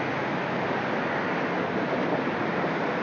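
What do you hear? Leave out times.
Steady outdoor wash of passing road traffic mixed with sea surf: an even rushing noise with no distinct events.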